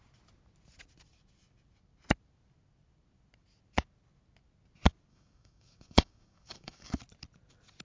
Sound effects > Objects / House appliances
Flicking a playing card, using the Zoom H2 Handy recorder from under a heavy blanket to avoid reverbs. Use it for whatever you want :)